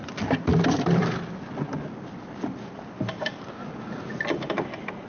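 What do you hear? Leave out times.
Knocks and rubbing of a new cab air filter being pushed by hand into its round plastic housing.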